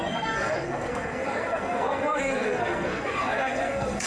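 Several people chattering at once, overlapping voices with no clear words.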